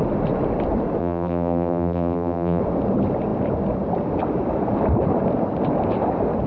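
Water sloshing and lapping at the shore, mixed with wind on the microphone, with scattered faint clicks and one louder knock about five seconds in.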